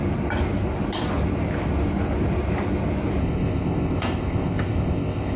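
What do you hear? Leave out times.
Metal spoon stirring sliced sausage in a bowl, with a few sharp clinks of the spoon against the bowl, over a steady low background hum.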